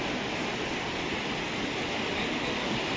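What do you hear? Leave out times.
Small sea waves breaking and washing up a flat sandy beach: a steady rush of surf.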